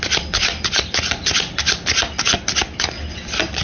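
A deck of tarot cards being shuffled by hand, a quick, uneven run of short crisp card snaps and slaps.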